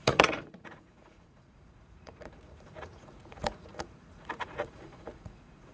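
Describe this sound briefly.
Small metallic clicks and taps of needle-nose pliers and a flat screwdriver working wire ends under a plug's terminal screws, scattered through.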